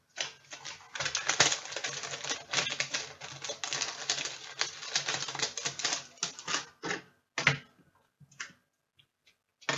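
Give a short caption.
Trading cards being handled and slid into plastic card sleeves.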